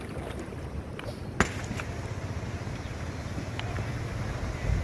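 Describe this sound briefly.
Shallow river rushing steadily over rocks, with a few sharp knocks.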